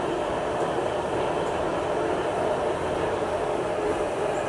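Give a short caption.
Singapore MRT metro train running steadily through a tunnel, heard from inside the carriage: an even rumble and rush of wheels and traction motors with a faint hum, no braking or announcements.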